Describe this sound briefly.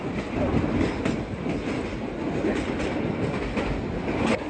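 Kalka–Shimla narrow-gauge train heard from aboard a carriage: steady rattling and running noise of the coach, with wheels clicking over the rail joints.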